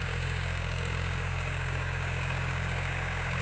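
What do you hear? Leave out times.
Diesel engine of a John Deere utility tractor running steadily under load as it pulls a rotary tiller through dry soil.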